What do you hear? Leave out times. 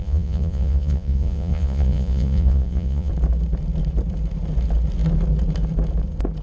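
Bicycle tyres rolling over a gravel road, a steady low rumble with many small ticks of loose stones, mixed with wind buffeting a bike-mounted camera microphone.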